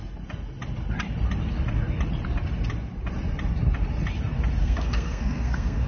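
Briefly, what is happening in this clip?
Low rumble of a car driving, heard from inside the cabin: engine and road noise, with scattered small clicks and ticks.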